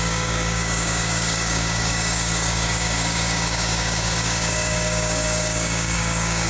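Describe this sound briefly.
Small portable air compressor running steadily, powering a cup spray gun for parking-line paint.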